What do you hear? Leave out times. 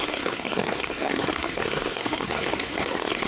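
Steady rain falling, a continuous hiss made of many separate drops striking a surface.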